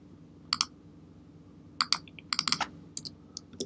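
Short, sharp clicks of a computer mouse and keyboard in irregular runs: a quick double click a little before a second in, then a cluster of rapid clicks from about two seconds on.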